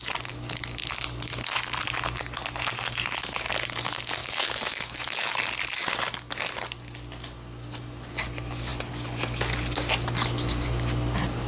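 Foil wrapper of a trading-card booster pack being torn open and crinkled: dense crackling for about seven seconds, then it goes quiet except for a low steady hum.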